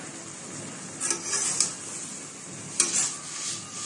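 Spinach sizzling in oil in a metal karai while a flat metal spatula stirs it, with a few sharp scrapes of the spatula against the pan.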